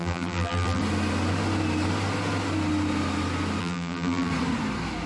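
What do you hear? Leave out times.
Diesel engine of an SDLG wheel loader running under load as it works a pile.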